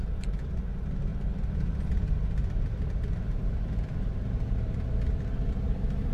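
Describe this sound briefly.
Steady engine and road rumble of a Ford car driving along, heard from inside the cabin.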